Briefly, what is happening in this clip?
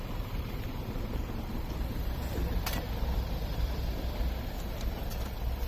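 A large vehicle's engine idling steadily.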